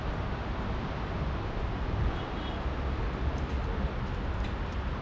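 Outdoor ambience: a steady low rumble with a fluctuating level. A brief hiss comes near the end.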